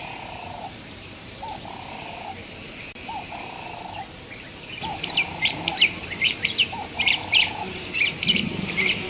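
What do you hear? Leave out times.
Bush ambience.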